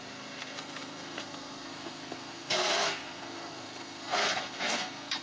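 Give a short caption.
Small engine running steadily, driving rail welding equipment clamped on the track.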